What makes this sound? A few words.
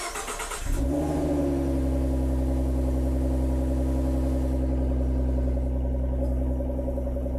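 car exhaust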